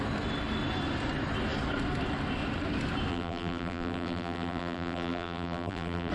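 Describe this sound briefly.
City street traffic heard from a moving bicycle, a steady low rumble of road noise.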